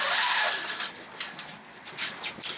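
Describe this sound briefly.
A window blind being pulled shut.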